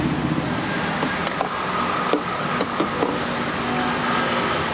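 Steady street traffic noise. Between about one and three and a half seconds in there are several light clinks and knocks of a metal ladle against stainless steel trays and a porcelain bowl as douhua is served.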